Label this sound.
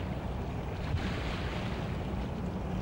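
wind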